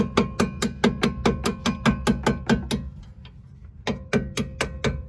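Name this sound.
hand tool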